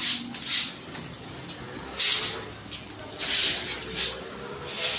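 Butane lighter hissing in short spurts, several times, as it is flicked again and again to light a candle.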